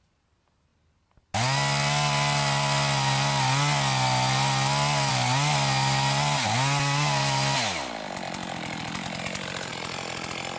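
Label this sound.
chainsaw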